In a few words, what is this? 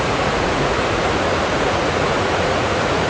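ambient noise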